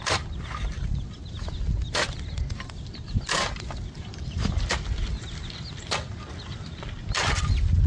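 Metal shovel scraping and striking stony ground in repeated strokes, roughly one every second and a half, some short hits and a couple of longer scrapes. Chicks peep faintly in between.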